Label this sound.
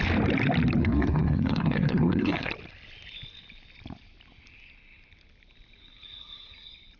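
water splashing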